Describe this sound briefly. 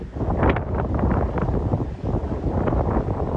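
Wind gusting across the microphone on the open deck of a ferry under way, over a steady hum from the ship.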